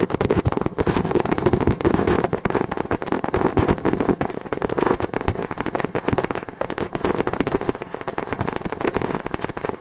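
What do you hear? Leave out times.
Fireworks finale: aerial shells launching and bursting in rapid succession, the bangs overlapping into a dense, unbroken barrage.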